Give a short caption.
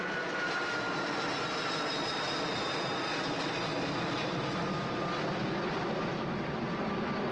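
Boeing 747-400F freighter's four Rolls-Royce RB211 turbofans at takeoff thrust as it climbs out overhead.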